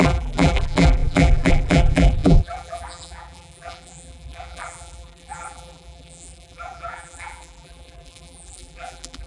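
Hand work on a log: fast, even strokes of wood being rubbed or scraped, about five a second, which stop abruptly about two and a half seconds in. After that only a faint, quiet background with a few short high sounds.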